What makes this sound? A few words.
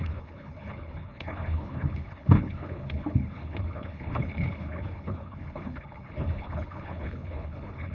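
sailboat hull water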